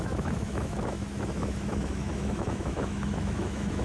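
A boat engine running steadily, with wind buffeting the microphone.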